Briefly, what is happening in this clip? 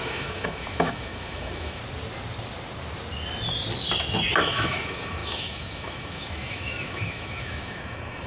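A kitchen knife knocking on a wooden chopping block as it cuts through small bulbs, four separate chops.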